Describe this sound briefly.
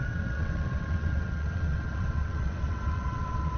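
Airbus AS350 helicopter heard from inside its cabin while sitting on the ground with the rotor turning: a steady low rotor and engine rumble. Over it.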